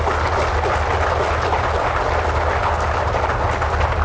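Audience applauding: many hands clapping at once in a dense, steady stream.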